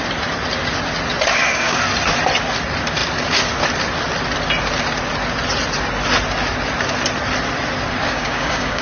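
Handheld strapping tool and plastic baling strap being handled around a pressed bale, giving a few sharp clicks and knocks about one to two seconds in, over a steady machine hum.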